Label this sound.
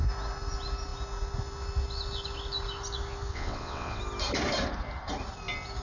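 boom lift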